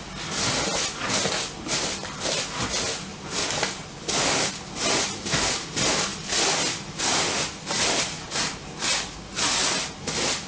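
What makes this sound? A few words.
broom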